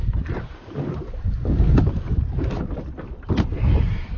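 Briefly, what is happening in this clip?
Wind rumbling on the microphone aboard a small open boat at sea, with many short knocks and bits of clatter.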